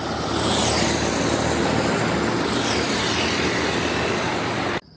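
Busy road traffic passing close by: a steady rush of engines and tyres, which cuts off suddenly about four and a half seconds in.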